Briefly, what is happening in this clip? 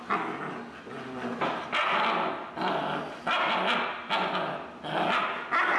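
A Malinois puppy growling and barking over and over in short bursts as it bites and tugs a bite pillow, the rough "rawr, rawr" of a young dog in prey drive showing natural aggression.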